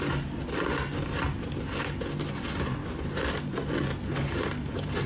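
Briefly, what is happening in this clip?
Close-miked crunching of shaved ice being bitten and chewed, with a metal spoon scraping and clinking in a metal bowl; irregular crisp crunches throughout over a low steady hum.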